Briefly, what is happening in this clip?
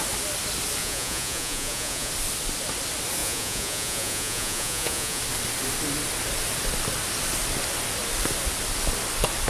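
Steady rush of running water, an even hiss that holds throughout.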